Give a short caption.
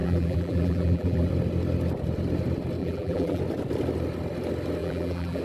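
2011 Yamaha Xeon scooter's single-cylinder four-stroke engine running while ridden, heard from the rider's seat.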